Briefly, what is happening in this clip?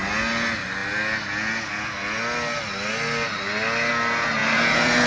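A Phazer snowmobile's engine revs up and down repeatedly as the sled is ridden through deep snow.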